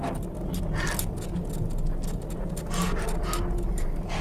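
Hands squeezing and rolling a wet grated bottle gourd and gram-flour kofta mixture into a ball: faint soft squishes and light clicks scattered through, over a low steady hum.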